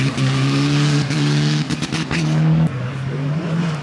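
Mitsubishi Lancer Evolution X rally car driving past at full throttle: the engine revs up in steps through quick gear changes, with sharp cracks between shifts. After about three seconds it gives way to a quieter, more distant engine of the next car approaching.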